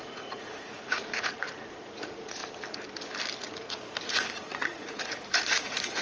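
Hands handling a clear plastic DVD case and working the disc out of it: scattered faint clicks, scrapes and rustles, a few sharper ones toward the end.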